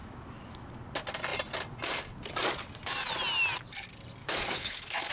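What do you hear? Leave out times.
Cordless drill backing screws out of a flatscreen TV's aluminium back panel, running in spells.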